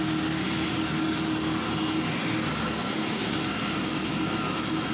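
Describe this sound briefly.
Airbus A330's jet engines running steadily: an even rush of noise with a steady hum and a high whine.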